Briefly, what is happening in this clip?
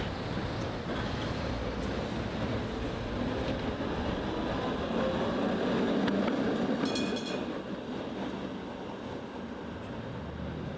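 Restored PCC streetcars running on street tracks: a steady rumble of wheels on the rails and running gear, mixed with city street noise.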